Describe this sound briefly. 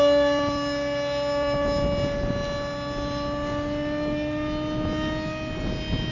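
Scratchbuilt RC F-18 model jet's motor whining as it flies overhead.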